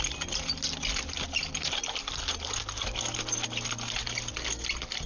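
Garden Weasel rotary cultivator's star-shaped metal tines rolling and scraping through loose soil and grass, a quick, irregular rattle of clicks and crunches as it is pushed back and forth to work grass seed into the soil.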